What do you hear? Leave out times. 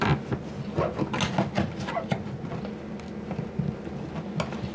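Irregular small clicks, taps and scraping of hands handling a guitar bridge and a slip of paper on the spruce top of a Martin D-28 acoustic guitar.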